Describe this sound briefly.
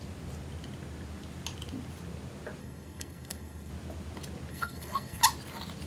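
Plastic spatula scraping pressed eyeshadow out of its compact pan and crumbling it.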